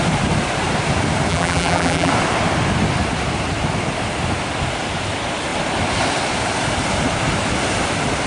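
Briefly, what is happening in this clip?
Small sea waves breaking and washing up a sandy beach in a steady rush, with wind buffeting the microphone.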